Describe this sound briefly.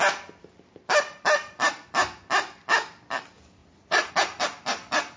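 Plush turkey toy's noisemaker honking, a string of short squeaky honks in three quick runs.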